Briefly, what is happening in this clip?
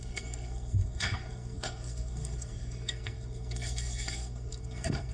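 Butter melting in a small nonstick skillet, crackling faintly, with scattered light clicks of a knife tapping and scraping the pan over a low steady hum.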